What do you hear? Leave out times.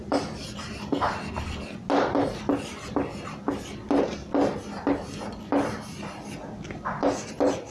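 Handwriting.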